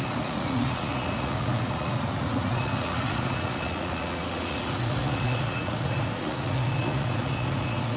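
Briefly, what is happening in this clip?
Liebherr 976 crawler excavator's diesel engine running under working load as it digs and swings, rising and easing with the work.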